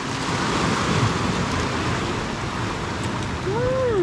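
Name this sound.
ocean waves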